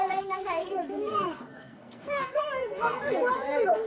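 High-pitched children's voices talking and calling out, pausing briefly about halfway through.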